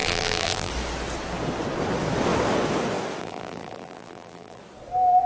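Dolphin whistling: a short, steady whistle at the start, then a hiss like water that swells and fades, and another brief whistle near the end that cuts off suddenly.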